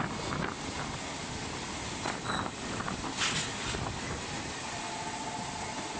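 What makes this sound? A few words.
freight train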